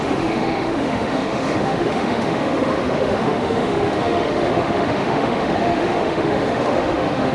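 Steady background hubbub of a busy shopping mall: crowd noise and general din filling a large multi-storey atrium, with no single sound standing out.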